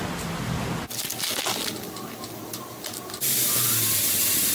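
Crinkling and tearing of a plastic instant-noodle packet, in a quick cluster of crackles about a second in. From about three and a half seconds in comes the steady hiss of noodles boiling in a pot of water.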